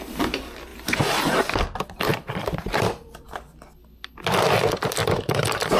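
Rustling of a black fabric bag as it is packed, with knocks and clicks as a plastic water bottle and other things are pushed in. The rustling comes in two bursts, about half a second in and again near the end.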